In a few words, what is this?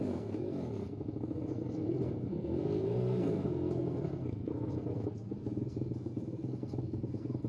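ATV engine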